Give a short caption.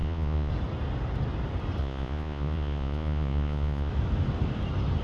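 Steady low rumble of a diesel railcar's engine running in the distance, with no horn or wheel clatter standing out.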